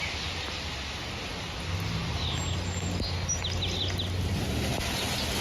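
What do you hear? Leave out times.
Wet outdoor ambience: a steady hiss over a low rumble of wind on the microphone.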